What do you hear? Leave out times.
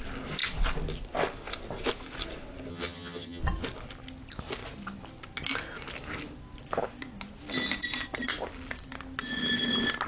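Close-miked chewing and small mouth clicks over the last bite of toast.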